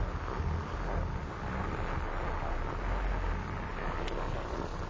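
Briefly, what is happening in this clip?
A car's engine running, heard from inside the car as a steady low rumble.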